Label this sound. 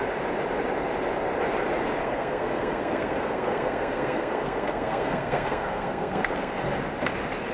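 subway train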